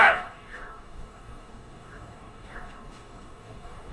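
A single short, loud, high-pitched cry right at the start, then only faint, scattered sounds.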